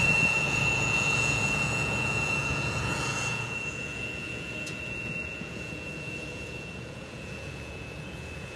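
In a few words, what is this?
combine harvester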